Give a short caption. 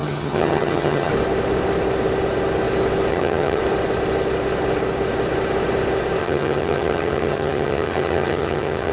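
An engine running steadily at idle, a constant even hum.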